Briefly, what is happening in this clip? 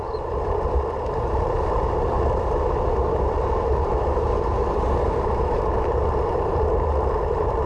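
Steady running noise of a vehicle cruising at constant speed.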